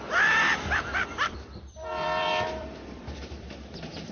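Battery-powered toy steam locomotive running on plastic track over a steady low motor hum, its built-in sound unit playing a wavering whistle effect and then, about two seconds in, a steady horn toot lasting about a second.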